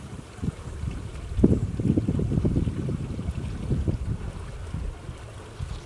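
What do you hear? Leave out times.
Wind buffeting the microphone in uneven gusts, a low rumble that rises and falls throughout.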